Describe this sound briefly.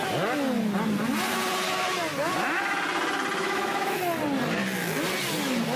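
A stream of motorcycles riding past one after another, several engines at once, their notes rising with the throttle and falling away as each goes by.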